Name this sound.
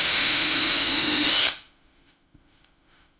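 cordless drill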